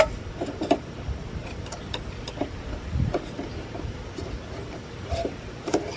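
Metal can of deck stain being pried open and handled: scattered light metallic clicks and taps, the sharpest about a quarter second in.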